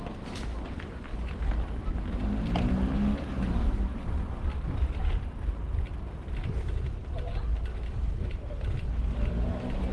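Steady low rumble of wind and road noise on a camera riding a bicycle over block paving, with scattered light rattles. An engine hum from nearby motor traffic rises about two and a half seconds in and again near the end.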